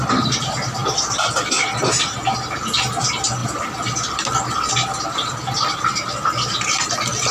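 Handling noise from an electric kettle's plastic power-base connector and its cord wires: irregular light clicks and taps over a faint steady hum.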